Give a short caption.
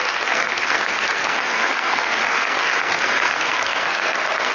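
Crowd applause, steady and sustained, from a large audience and choir clapping.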